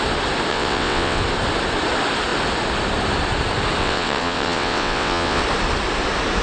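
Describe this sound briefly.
Rushing water running steadily, with low wind buffeting on the microphone.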